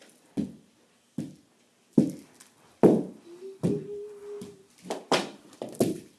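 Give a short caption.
Knee hockey play: a mini hockey stick striking a ball, which knocks against the floor, wall and net. About a dozen sharp, irregular knocks.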